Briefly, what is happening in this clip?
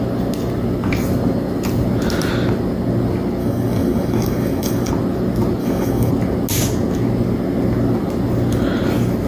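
Plastic action figure, a Power Rangers Lightning Collection White Ranger, being handled and posed: faint clicks and rubbing from its joints.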